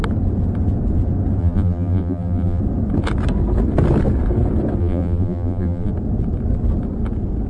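Car driving at highway speed, heard from inside the cabin: a steady low rumble of road and engine noise, with a few light knocks scattered through it.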